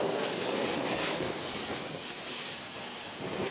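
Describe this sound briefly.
Wind buffeting the microphone over choppy open water.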